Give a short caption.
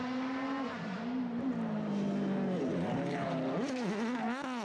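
2019 M-Sport Ford Fiesta WRC's 1.6-litre turbocharged four-cylinder engine held at high revs through donuts, tyres screeching as the car spins on the spot. The revs drop and climb back a few times, with a few sharp cracks.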